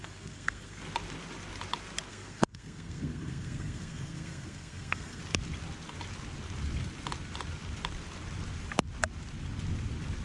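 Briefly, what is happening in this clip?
Steady rain falling, with a low rumble underneath that swells and fades. Half a dozen sharp ticks of drops strike close to the microphone.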